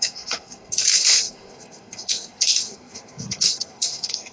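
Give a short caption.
Plastic packaging crinkling and rustling in short, irregular bursts as it is pulled off a laptop charger.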